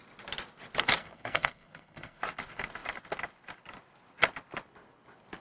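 Irregular rustling and crackling clicks, louder about half a second in and again a little past the middle, stopping just before the end.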